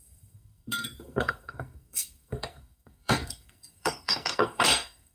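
A glass bottle of hard cider being handled and uncapped, a string of sharp glass clinks and knocks, the loudest near the end.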